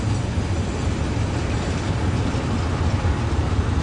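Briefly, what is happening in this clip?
Freight wagons of a long PKP Cargo goods train rolling past at a steady speed.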